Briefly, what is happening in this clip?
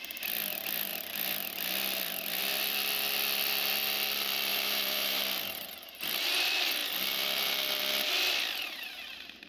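Electric drill boring a 7 mm pilot hole into a concrete curb, running steadily with the bit grinding into the concrete.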